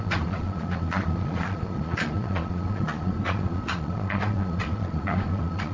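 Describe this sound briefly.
Electrolux front-loading washing machine running a cotton wash.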